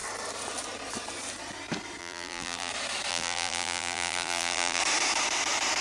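Spirit box sweeping rapidly through radio frequencies, giving out a steady rush of radio static with wavering tones and occasional sharp clicks. The static grows louder over the last few seconds.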